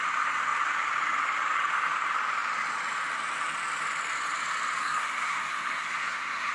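Diesel locomotive engine sounds from the sound decoders of several N gauge model class 50 and class 47 locomotives running together, played through their small onboard speakers: a steady engine drone with little bass.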